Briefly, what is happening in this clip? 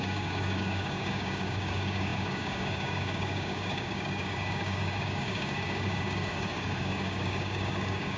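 Tracked rice combine harvester running steadily while harvesting: a low diesel engine hum that pulses slightly, under the even noise of the threshing machinery.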